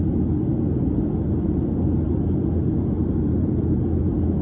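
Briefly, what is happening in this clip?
Steady in-flight cabin noise of a Boeing 737 airliner: an even, low rumble of engines and rushing air heard from inside the cabin.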